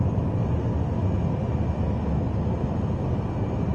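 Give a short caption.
Single Pratt & Whitney PT6A turboprop engine and propeller of a Cessna Grand Caravan EX, heard from inside the cockpit during the landing rollout.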